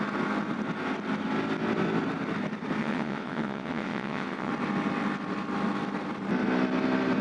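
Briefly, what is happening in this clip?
Bajaj Pulsar NS160's single-cylinder engine pulling hard in top gear with the throttle held open, heard from the rider's seat.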